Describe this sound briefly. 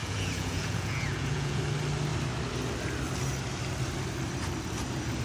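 Steady outdoor background noise.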